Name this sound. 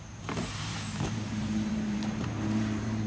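vehicle engine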